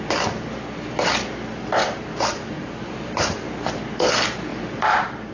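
Metal spoon knocking and scraping against a stainless steel mixing bowl while mashed potatoes are stirred: about eight sharp strokes at uneven intervals.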